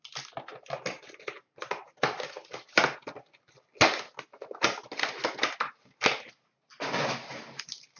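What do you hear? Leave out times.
Cardboard card boxes and plastic pack wrapping being torn open and handled: a run of irregular rustles, crinkles and rips.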